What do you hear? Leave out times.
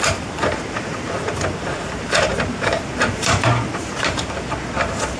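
Allen key clicking and tapping in a screw head as the screw is turned to fix a 3D-printed plastic foot to a plate: light clicks at irregular intervals, with a few louder ones.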